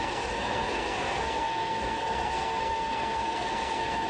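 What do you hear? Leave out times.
GEC G315BZ DC traction motors of a Class 317 electric multiple unit whining at a steady pitch at speed, over steady wheel and rail noise, heard from inside the coach.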